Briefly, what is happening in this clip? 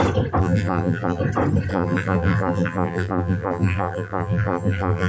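Washing machine running.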